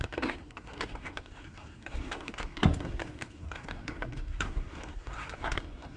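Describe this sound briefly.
Irregular footsteps and short wooden knocks and scuffs as a person steps up onto a notched log ladder.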